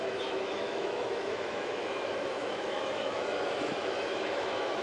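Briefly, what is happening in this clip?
Ballpark crowd murmuring, a steady even hum of many voices with no cheering or sharp sounds.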